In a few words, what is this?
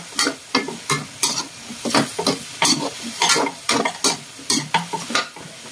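stirring wok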